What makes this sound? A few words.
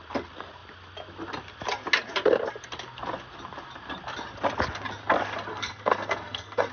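metal handling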